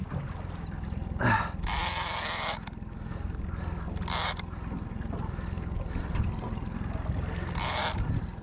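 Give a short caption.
Fishing reel at work against a hooked school bluefin tuna.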